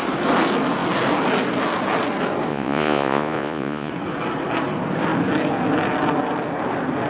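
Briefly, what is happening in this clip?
Loud, continuous jet roar from a Blue Angels F/A-18 Super Hornet's twin jet engines as it flies past and climbs away.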